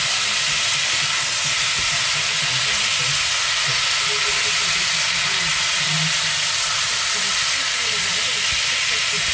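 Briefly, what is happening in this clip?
Pork belly cubes and onion frying in a pan, a steady sizzling hiss, while a spatula stirs them.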